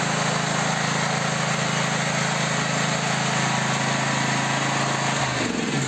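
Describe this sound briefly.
Patriot GP 8210 AE generator's 458 cc single-cylinder petrol engine running steadily.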